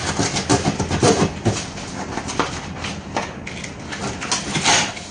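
Knife cutting through packing tape on a cardboard box: irregular scraping and crackling, with one sharp, louder crack about five seconds in.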